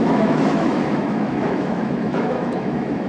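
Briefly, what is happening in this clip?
Firebird steel roller coaster in full ride, heard from the front row: a steady, loud rush of wind on the phone's microphone mixed with the train's wheels rumbling along the track.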